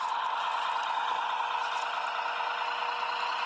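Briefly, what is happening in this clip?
Radio-controlled scale Peterbilt log truck driving over dirt: a steady mechanical whirring from its drive, slowly rising and falling, with a faint steady hum under it.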